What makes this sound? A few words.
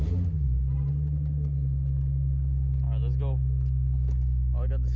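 car engine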